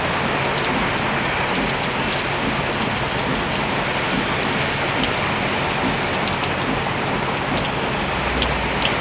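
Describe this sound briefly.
Steady rain falling onto flooded ground and standing water, with scattered individual drops ticking close by.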